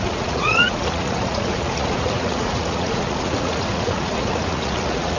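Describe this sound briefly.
Steady rushing water, like a stream or waterfall.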